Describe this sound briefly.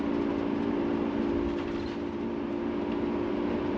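Tiffin motorhome driving up a steep grade with the throttle floored: a steady engine drone under heavy load, with road and tyre noise inside the cab.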